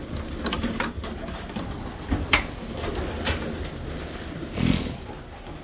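Pigeons cooing in a loft, with scattered sharp clicks and a louder burst of noise about five seconds in.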